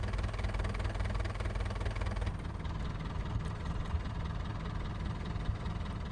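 A small Suzuki outboard motor idling, then from about two and a half seconds in a Yanmar marine engine idling at roughly 700 rpm with a heavy, shaking vibration. Both are the kind of rough-running symptoms that carbon build-up in an engine causes.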